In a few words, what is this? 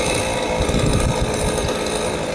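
chainsaw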